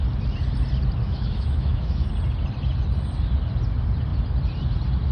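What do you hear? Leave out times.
Open-air ambience: a steady low wind rumble on the phone microphone.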